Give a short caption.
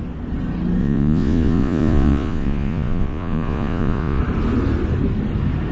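City road traffic: a steady low rumble of cars and buses passing, swelling and easing as vehicles go by.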